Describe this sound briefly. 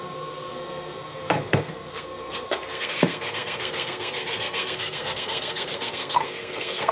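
Wet sanding by hand with 1200-grit sandpaper on a painted fan shroud.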